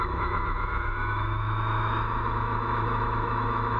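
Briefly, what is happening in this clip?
Motorcycle engine running while riding, recorded close to the engine, with wind and road noise. It cuts in abruptly after a moment of silence, and its pitch rises and falls with speed, broken briefly a few times.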